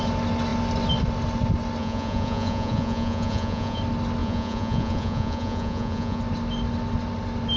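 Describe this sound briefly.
Tractor engine running steadily as it pulls a Nordsten seed drill through a field, slowly fading as it moves away.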